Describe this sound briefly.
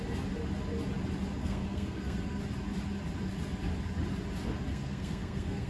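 Tram running along its track: a steady rumble of motors and wheels on rail, with a constant low hum.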